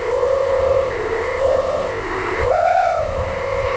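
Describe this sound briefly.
FPV racing quadcopter's four brushless motors (T-Motor Pacer V3 2207 1750KV) spinning Gemfan VannyStyle 5136 props, giving a loud whine whose pitch rises and falls constantly with the throttle.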